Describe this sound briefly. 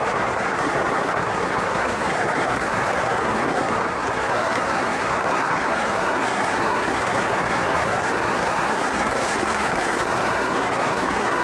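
Steady rush of wind over a helmet-mounted camera's microphone on a motorcycle riding at speed, with road noise blended in and no clear engine note.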